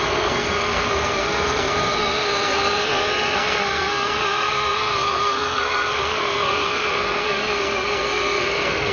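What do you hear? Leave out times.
1:14 scale RC model trucks driving, giving a steady mechanical hum with held tones.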